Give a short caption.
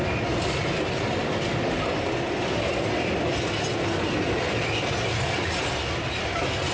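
Freight train of covered vans and tank wagons rolling past close by, its steel wheels clattering over the rail joints in a steady, continuous rumble.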